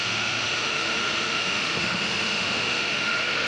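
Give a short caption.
Motorcycle engine at speed, heard from the following bike: the revs climb and fall back again and again with throttle and gear changes through the corners. Steady wind rush runs underneath.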